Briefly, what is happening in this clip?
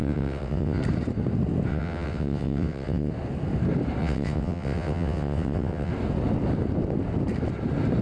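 Wind buffeting the microphone of a helmet camera on a moving mountain bike: a steady, fluttering low rumble, with a few faint clicks from the bike.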